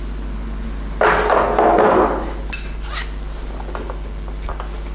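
Metal parts of a bearing press clanking and clinking as the tool is handled and fitted through the frame. There is a cluster of louder clanks a little over a second in, and two sharp, ringing clinks around the three-second mark.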